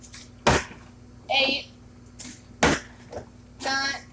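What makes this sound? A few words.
milk jug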